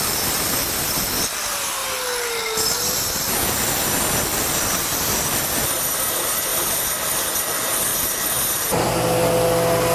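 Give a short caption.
Angle grinder grinding a brick.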